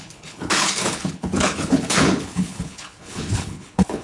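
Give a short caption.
A cardboard box's packing tape being slit open with a small cutter, in irregular rasps and scrapes of blade and cardboard.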